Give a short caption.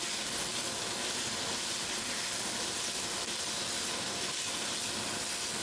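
Thin-sliced beef and garlic sizzling in a hot wok over a gas flame, a steady frying hiss.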